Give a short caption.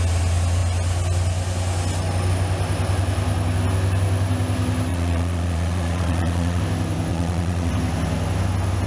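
Bombardier TRAXX AC electric locomotive accelerating away with its train: a deep steady hum under whines from its traction equipment that climb slowly in pitch as it gathers speed.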